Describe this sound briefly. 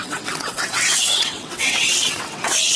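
Baby macaque screeching.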